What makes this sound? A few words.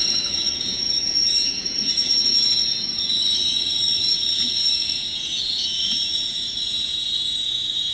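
train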